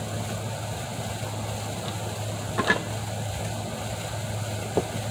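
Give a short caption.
A few sharp wooden knocks and clicks as a board is freed from a bench vise and handled.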